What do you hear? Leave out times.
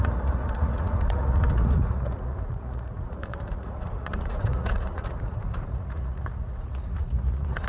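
Wind rushing over an action camera's microphone and tyre rumble from an e-bike being ridden along tarmac, with scattered small clicks and rattles.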